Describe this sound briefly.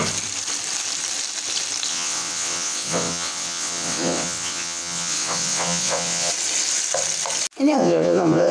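Chopped green capsicum, tomato and garlic sizzling in hot oil in a frying pan, a steady hiss with a few light knocks from stirring.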